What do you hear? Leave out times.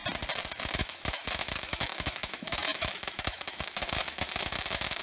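Firework fountain spraying sparks with a dense, continuous run of rapid crackling pops and snaps.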